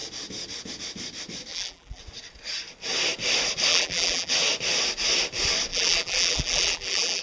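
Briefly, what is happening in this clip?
Hand sanding of a resin-coated boat pontoon with worn sandpaper, down to 80 grit: quick, even back-and-forth rasping strokes with a few short pauses. The paper is scrubbing off the sticky surface layer of the resin.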